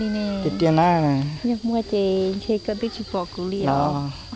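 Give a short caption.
A voice singing kwv txhiaj, Hmong sung courting poetry, in long wavering held notes that glide up and down from phrase to phrase.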